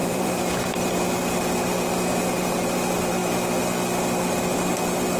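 Steady hum and hiss of a reef aquarium's running equipment (filter, protein skimmer and powerhead pumps), with one faint click about a second in.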